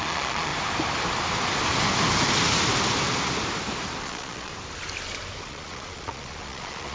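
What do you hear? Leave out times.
Ocean surf with wind.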